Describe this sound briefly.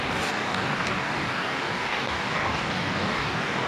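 Steady rushing background noise.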